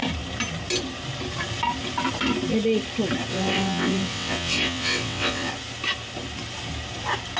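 Steel spoon stirring onions, tomatoes and green chillies frying in oil in a pressure cooker: irregular clinks and scrapes of the spoon against the metal pot over a steady sizzle.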